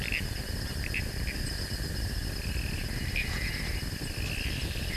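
Night-time insect chorus: a steady high trill with a few short chirps scattered through it, over a low rumble.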